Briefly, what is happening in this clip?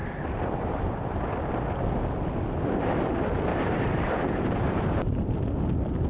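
Wind rushing over the camera microphone during parachute canopy flight.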